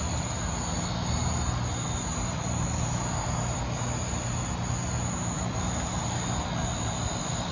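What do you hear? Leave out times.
A boat motor running steadily at low speed, an even low hum, with a steady high insect buzz above it.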